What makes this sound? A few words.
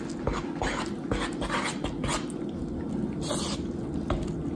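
stirring batter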